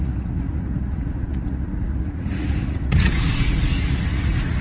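Car cabin noise: a steady low engine and road rumble. About three seconds in there is a sudden thump, after which a brighter hiss of wind and road noise stays louder.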